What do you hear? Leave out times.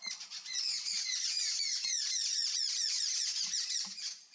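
Many birds calling at once.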